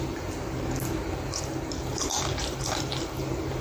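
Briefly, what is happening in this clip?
Close-up eating sounds of a man gnawing meat off a gravy-coated chicken leg bone: irregular wet mouth smacks, chewing and small crunches.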